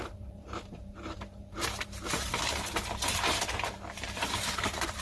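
Crunchy dried-cheese snack being chewed in steady crunches, about three a second. About one and a half seconds in, the snack bag starts crackling and crinkling loudly as a hand rummages in it.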